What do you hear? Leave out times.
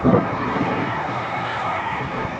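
An engine passing by: its pitch climbs.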